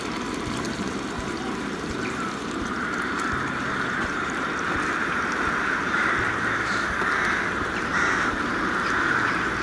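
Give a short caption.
Oil sizzling in a frying pan on a camping-gas burner as sliced chilli fries.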